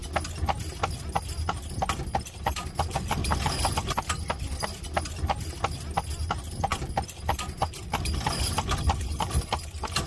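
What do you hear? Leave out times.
Carriage horse's hooves clip-clopping at a steady trotting rhythm on a paved road, over a steady low rumble.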